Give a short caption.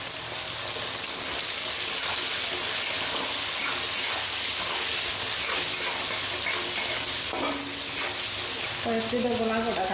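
Green mango sticks sizzling steadily in hot oil in a metal kadai, with a spatula stirring and scraping against the pan now and then.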